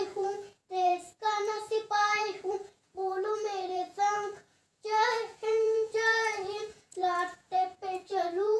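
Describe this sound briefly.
A young boy singing unaccompanied, in phrases of held notes with brief pauses for breath between them.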